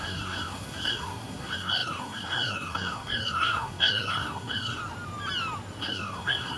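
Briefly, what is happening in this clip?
A flock of birds calling.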